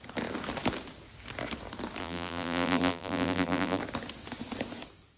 MILOVANOVITCH Heloise 2021 2022 leatherSqueak
I basically recorded my leather satchel as I pressed on it to get some leather sounds. I cleaned the track, removed any sound of metal buckles and tweaked the EQ to boost the highest frequencies. Could be used as a sound for an armchair or maybe a saddle.